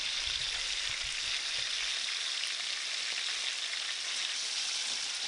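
Two whole jack crevalle frying in hot oil in a skillet, a steady, even sizzle.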